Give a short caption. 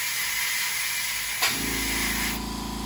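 Airbrush hissing as it sprays.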